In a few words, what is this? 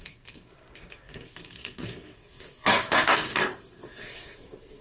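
ball machine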